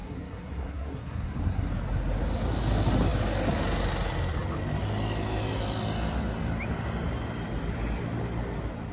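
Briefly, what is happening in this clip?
Double-decker bus engine running as the bus drives past, over steady city road traffic.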